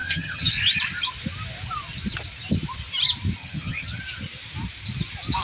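Birds chirping in short, scattered calls with small high ticks, over a low, uneven rumble of background noise.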